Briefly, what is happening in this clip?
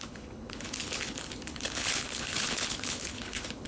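Clear plastic packaging bag crinkling and rustling in irregular bursts as the storage stool inside is handled and pulled out.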